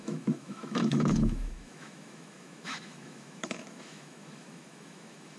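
Hand tools and a red electrical wire being handled while its insulation is stripped with a wire stripper: a run of small clicks building to a louder scraping clatter about a second in, then a few sharp single clicks.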